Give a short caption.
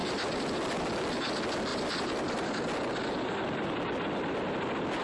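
Steady rush of wind on the microphone mixed with the road noise of a car moving along pavement.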